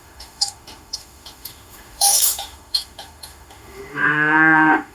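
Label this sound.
cow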